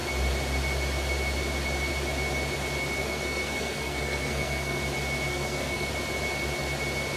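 A machine running steadily: an even whirring noise with a thin, constant high whine over a low hum.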